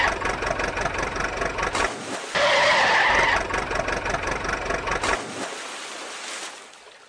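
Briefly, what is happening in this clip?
Truck engine noise, in several pieces.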